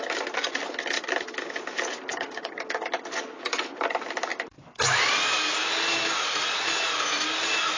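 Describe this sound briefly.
Light handling sounds of a plastic stencil and pencil on a wooden board: scattered small taps, clicks and scrapes in several short takes.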